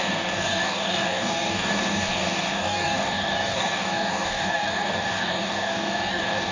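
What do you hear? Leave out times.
Commercial dough mixer running, its motor giving a steady hum with several steady whining tones as the hook turns a large batch of bread dough in the steel bowl.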